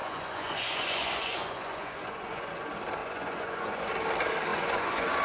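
Model Pendolino train running along the layout track: a steady motor hum and the rattle of its wheels on the rails, growing louder as it approaches, with a faint whine coming in near the end.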